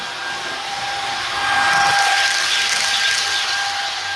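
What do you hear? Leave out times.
H0 model Taurus electric locomotive's Nusser sound decoder playing a steady electric whine through its small speaker, over the running hiss of the model train on the track.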